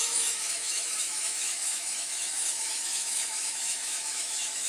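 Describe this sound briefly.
Cormorant CR600 electric coffee roaster running mid-roast, just past first crack: steady rattling of beans tumbling in the turning drum over a constant high fan hiss.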